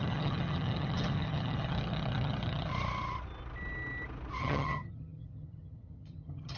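A vehicle engine running, then three short high beeps like a reversing alarm about three to five seconds in. After that it is quieter, with a few light clicks.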